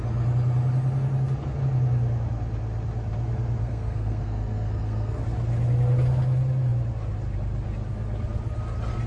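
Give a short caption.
Volvo B9TL double-decker bus heard from the upper deck: a falling whine as the bus slows.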